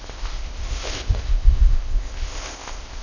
Grass Lake Sanctuary - Western Wetlands
This is the edge of the western wetlands at GLS, an area which people never explore..
MI, USA, 18 July 2010, 01:59